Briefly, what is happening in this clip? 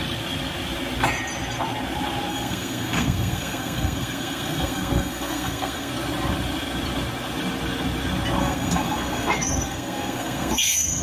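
Borewell drilling rig running: a steady, loud mechanical din with occasional sharp metallic knocks.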